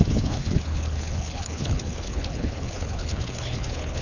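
Outdoor background noise: a steady low hum with faint distant voices, and a few thumps in the first second.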